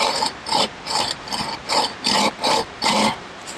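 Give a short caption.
Wooden frame of a self-made bucksaw being handled.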